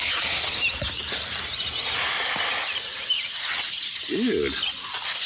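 A faint, steady high insect drone, with a few soft clicks and knocks from handling and a short hummed voice sound about three-quarters of the way through.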